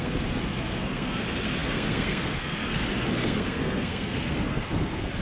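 Steady, loud rushing noise of wind on the microphone mixed with cars passing on the street. It cuts off abruptly near the end.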